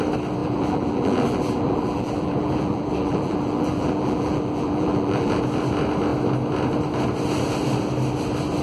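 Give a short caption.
Kassel tram running at a steady pace: an even rumble with a steady hum over it.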